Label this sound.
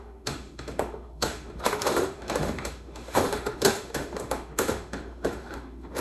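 handling noise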